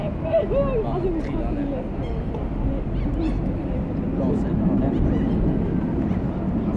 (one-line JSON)
{"title": "Malmö, Suède - Malmö main square", "date": "2019-04-17 16:20:00", "description": "During a very shiny afternoon on a day off, many people are staying on the main square of Malmö. Black-headed Gull shouting, two teenagers irritated with the bird, 3 persons sitting ON my microphones (they didn't see it !), Mallard duck eating bread crumbs and... my microphones. Tough life !", "latitude": "55.61", "longitude": "13.00", "altitude": "5", "timezone": "Europe/Stockholm"}